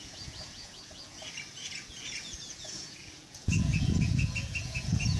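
Birds chirping and twittering in an aviary. About three and a half seconds in, a rapid, even run of short high calls starts, about five a second, over a low rumbling noise.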